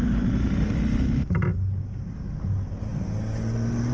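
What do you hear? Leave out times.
BMW GS motorcycle engine running while riding, with wind rush on the microphone.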